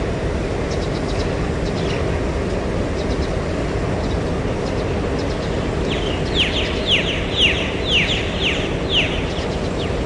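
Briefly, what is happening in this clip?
A bird calls in three bouts of quick, falling chirps.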